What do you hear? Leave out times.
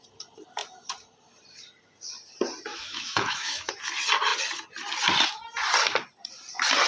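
Broom sweeping a hard tiled floor.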